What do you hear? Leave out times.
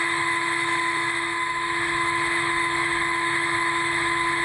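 Kasama 90E radio-controlled helicopter's drivetrain and rotors running steadily in flight, heard from on board: a loud, constant whine held at an even pitch, dipping slightly a few times.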